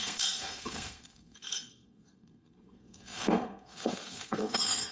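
Plastic packaging crinkling as a grinding wheel and its metal spanner wrench are unwrapped, with a few sharp metal clinks. The last clink, near the end, rings briefly.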